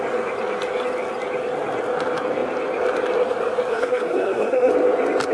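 G-scale model locomotive's electric motor and gears whirring with a steady buzzing hum as the train runs, with a few sharp clicks in the second half. It gets a little louder in the second half.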